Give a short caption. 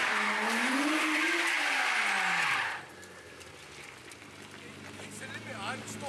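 Nissan R34 Skyline Tommy Kaira engine revving up and down again and again while drifting.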